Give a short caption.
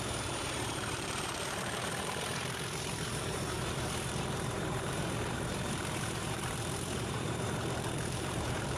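Class 37 diesel locomotive 37419's English Electric 12CSVT V12 engine working hard under power as it hauls the train away, heard from an open coach window.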